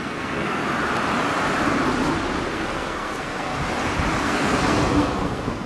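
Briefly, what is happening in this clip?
A road vehicle passes by.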